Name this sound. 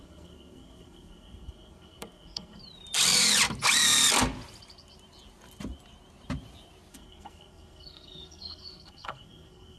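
drill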